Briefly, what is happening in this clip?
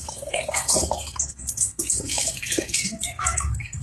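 Water splashing as a dog is washed in a basin.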